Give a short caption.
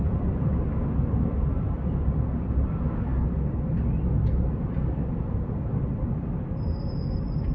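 Steady low rumble of a car driving on a paved road, heard from inside the cabin: engine and tyre noise.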